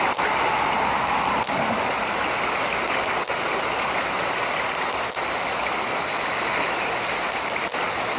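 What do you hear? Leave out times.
Steady rushing of a river's flowing current.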